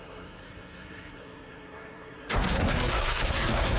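A faint low drone, then about two and a half seconds in a sudden loud explosion boom with a crackling rumble that carries on and slowly fades, as of a plane crashing.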